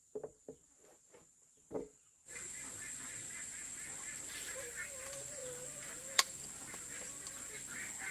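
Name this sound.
chicken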